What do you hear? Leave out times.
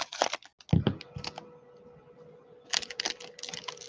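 Plastic wrapper of a Donruss Optic football card pack crinkling as it is handled.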